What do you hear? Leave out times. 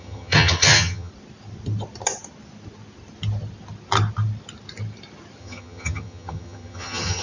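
Scattered metal clicks and clinks from handling a Miwa/Anker 3800 lock cylinder, its clamp mount and picking tools on a marble board.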